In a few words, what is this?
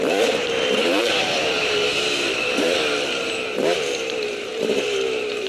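dirt bike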